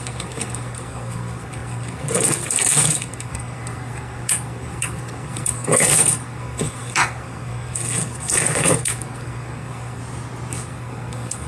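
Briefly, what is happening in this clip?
Scattered sharp plastic clicks and snips: model-kit parts being cut from the plastic runner with hobby nippers and handled.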